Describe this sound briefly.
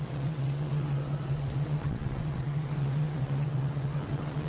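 A car driving along a street: a steady low engine and road hum with an even rush of wind and tyre noise.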